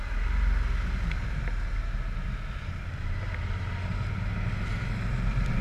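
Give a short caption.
Yamaha Super Ténéré parallel-twin motorcycle riding on a wet road, its low engine rumble under wind noise on the microphone, with a few light ticks.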